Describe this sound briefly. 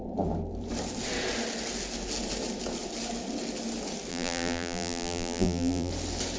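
Thin disposable plastic gloves crinkling as hands handle a plastic toner bottle, over a steady hiss, with a few sharp knocks of plastic scattered through.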